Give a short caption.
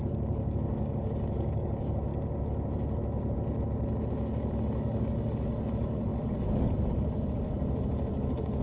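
Semi truck's engine and road noise heard inside the cab at highway speed: a steady drone.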